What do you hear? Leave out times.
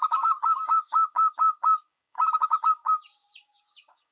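Zebra dove (perkutut) cooing: a dozen or so phrases of fast, staccato coos with short pauses between them. A rapid, softer high chirping runs behind the coos.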